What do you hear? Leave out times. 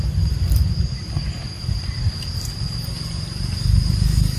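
Insects chirring with a steady high note, over a low rumble. A few sharp clicks sound.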